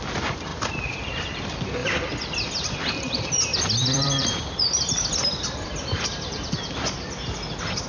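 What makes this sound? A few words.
sheep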